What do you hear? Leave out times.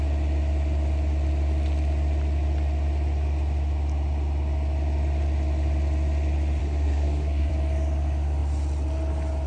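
Sany SY50U mini excavator's diesel engine running steadily under load with a steady whine.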